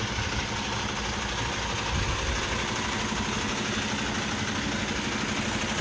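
A 2017 Kenworth T680 semi truck's Cummins ISX diesel engine idling steadily, under a steady hiss.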